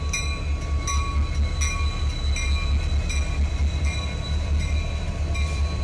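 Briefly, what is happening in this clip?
Diesel-electric freight locomotives running as they approach and pass, their low engine rumble growing steadily louder.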